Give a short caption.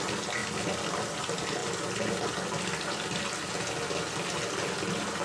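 Water running steadily from a tap into a bathtub with shallow water in it.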